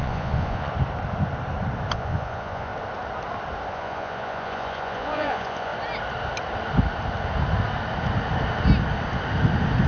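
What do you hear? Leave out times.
Wind buffeting the microphone.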